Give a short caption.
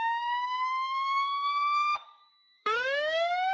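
Federal Signal 300GCX SelectTone speaker/siren sounding a whoop evacuation tone while the fire alarm panel is in alarm from a pulled pull station.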